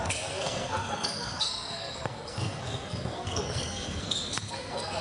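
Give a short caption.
Basketball game on a hardwood court: the ball being dribbled and bouncing, with players' indistinct calls, all echoing in a large hall.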